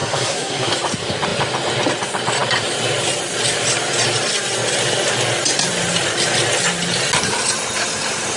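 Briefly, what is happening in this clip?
Metal straightedge scraped across fresh sand-and-cement render on a brick pillar, a steady rasping rub as the plaster is levelled.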